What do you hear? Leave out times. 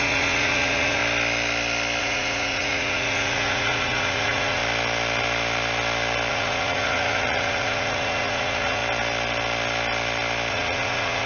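Grepro portable cordless tire inflator's small piston compressor running steadily under load, pumping a tire up from about 36 toward 40 psi.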